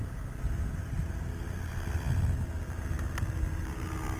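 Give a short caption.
Radio-controlled model helicopter in flight: a steady motor and rotor whine whose pitch bends as it manoeuvres.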